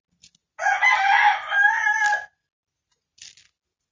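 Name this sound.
rooster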